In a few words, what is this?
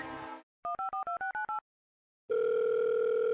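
phone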